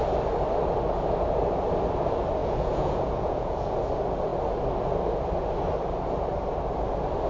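SEPTA Broad Street Line subway car running between stations, heard from inside the car as a steady, even noise of wheels and running gear.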